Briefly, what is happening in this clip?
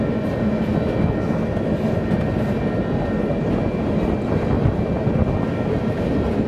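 Empty covered hopper cars of a grain train rolling past at track speed: a steady rumble of steel wheels on the rails, with faint steady ringing tones above it.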